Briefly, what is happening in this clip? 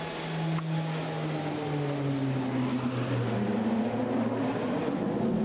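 Two single-engine propeller planes flying over in formation, their engines droning steadily.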